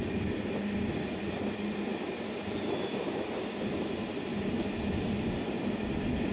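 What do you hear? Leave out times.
Long empty iron-ore train rolling past: a continuous rumble and clatter of the empty wagons' wheels on the rails, over a steady hum.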